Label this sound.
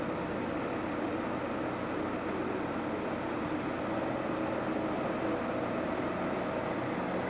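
car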